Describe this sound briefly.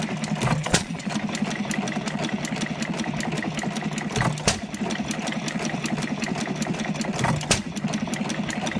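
1910 International Harvester Famous 3 hp vertical single-cylinder hit-and-miss engine running.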